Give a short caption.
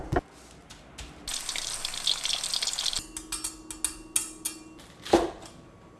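A run of kitchen sounds.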